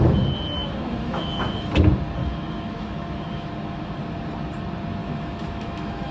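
Siemens C651 train's sliding doors closing: two short door-warning beeps, then the doors shut with a sharp knock about one and a half seconds in. A steady hum from the train follows.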